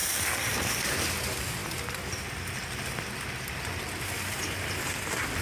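A short burst of rustling as the phone brushes through leaves and brush, then a steady faint outdoor hiss with a few small clicks.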